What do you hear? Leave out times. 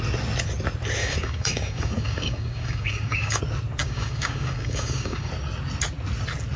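A person slurping and chewing rice noodles from a bowl of noodle soup, with sharp clicks of chopsticks against the ceramic bowl.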